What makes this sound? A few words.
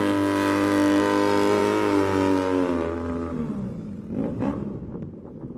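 motorcycle engine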